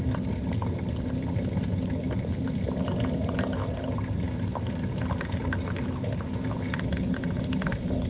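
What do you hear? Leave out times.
Morphy Richards New Europa steam espresso maker brewing: hot water and steam bubble and sputter through the coffee grounds into the glass carafe.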